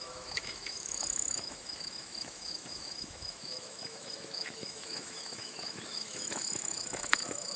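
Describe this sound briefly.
Insects chirping.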